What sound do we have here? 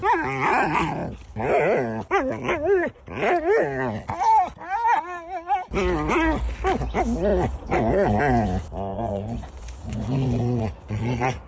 Sound effects > Animals
Malinois Dog Sounds
Malinois Belgian Shepherd dog groaning and moaning and making other sounds while picking up chunks of tree trunks. Collage from multiple iPhone 15 Pro videos. Extracted and uploaded with permission using Audacity. The Audacity Labels txt (actually tsv) for the cut points is: 0.000000 0.741723 0.741723 2.049478 2.049478 2.766893 2.766893 4.752766 4.752766 5.227438 5.227438 6.398889 6.398889 9.395465 9.395465 16.328435 16.328435 17.224671 17.224671 18.269592 18.269592 22.325488 22.325488 23.767937 23.767937 25.180635 25.180635 26.158299 Except something doesn't quite work with copying or displaying the tabs.
bark, barking, complaining, fuss, groan, grumbling, moan